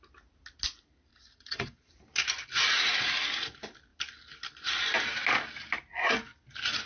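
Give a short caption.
Majorette die-cast Volkswagen T1 minibus toy rolled on its small wheels across a hard glossy tabletop.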